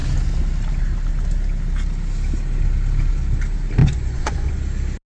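Car cabin noise while driving slowly over a rough, stony mountain road: a steady low engine and tyre rumble. About three and a half seconds in there is one sharp knock, with a lighter click just after. The sound cuts off suddenly near the end.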